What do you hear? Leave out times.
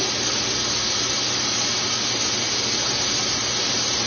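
Pork chops frying in a pan, a steady high sizzle.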